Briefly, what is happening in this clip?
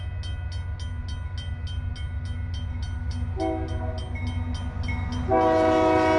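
Union Pacific freight locomotive's horn sounding the grade-crossing signal of two long blasts, a short one and a final long one. Under it a RACO mechanical crossing bell rings steadily in rapid strokes.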